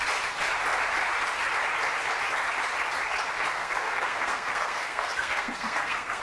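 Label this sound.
applause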